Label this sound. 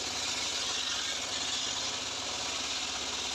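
sawmill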